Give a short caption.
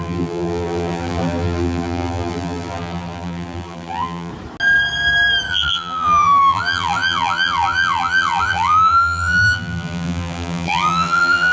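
Police car sirens on responding cruisers.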